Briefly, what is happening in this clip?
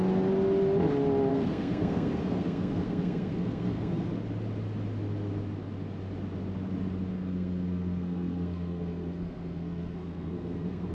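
Tuned VW MK7 GTI's turbocharged 2.0-litre four-cylinder, through a 3-inch turbo-back exhaust with a catless downpipe, heard from inside the cabin as the car accelerates. The revs climb and drop sharply several times as it pulls through the gears.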